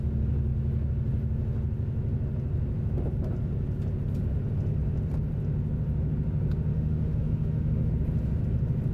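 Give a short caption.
KiHa 85 series diesel railcar's Cummins engines running under power, a steady low drone with the rumble of the train, heard from inside the front car.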